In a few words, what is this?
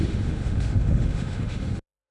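singing voice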